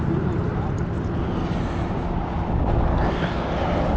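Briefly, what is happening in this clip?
Steady low hum of a boat motor running, over rumbling water and wind noise, with a few short knocks.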